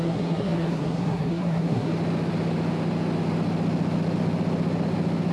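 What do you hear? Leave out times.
Small aircraft's engine and propeller drone heard inside the cabin: loud and steady, holding one constant pitch.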